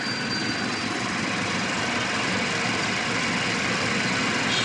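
Cotton candy machine running, its spinning head and motor making a steady mechanical hum.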